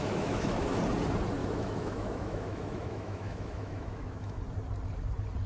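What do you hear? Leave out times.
Ocean surf.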